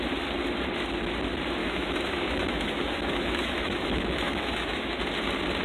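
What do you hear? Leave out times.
Rain falling on a car's windshield and body, heard from inside the cabin while driving, with the tyres on the wet road and the engine running underneath as one steady hiss and rumble.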